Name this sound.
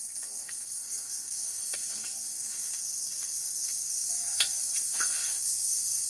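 insects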